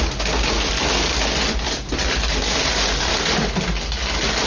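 Clear plastic bag crinkling and rustling as it is handled and pulled off a foam model-plane fuselage.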